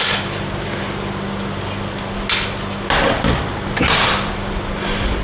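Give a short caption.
Metal hand tools clicking and knocking on a steel 3-jaw lathe chuck as it is fitted to a rotary welding positioner.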